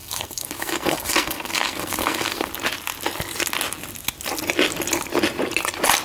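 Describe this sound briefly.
Close-miked chewing and crunching of a lobster-claw spring roll with lettuce and herbs in rice paper: a dense, continuous run of crisp, wet clicks and crackles.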